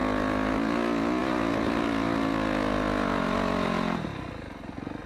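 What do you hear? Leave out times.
Dirt bike engine revving up and down as the rider works the throttle and gears while riding.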